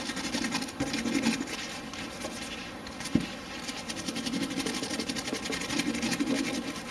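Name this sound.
cleaning brush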